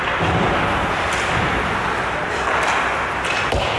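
Ice hockey play on an indoor rink: skates scraping and carving on the ice, with one sharp clack of a stick or puck strike about three and a half seconds in.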